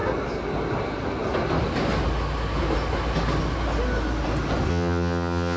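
Train running on its rails, heard from inside the carriage: a steady low rumble that grows heavier about two seconds in.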